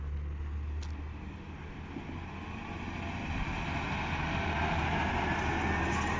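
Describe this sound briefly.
A one-car diesel railcar passes close by and rolls away.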